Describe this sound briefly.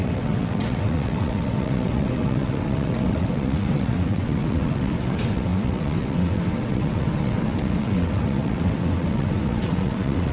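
Laser cutting machine at work, its air-assist and fume-extraction blowers giving a steady rushing hum.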